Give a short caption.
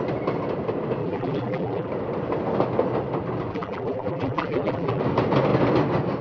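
New York City subway train running, heard from inside the car.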